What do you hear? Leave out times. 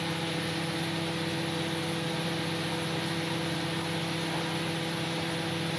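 ASDA George Home 800-watt microwave oven running mid-cycle: a steady hum with fan noise.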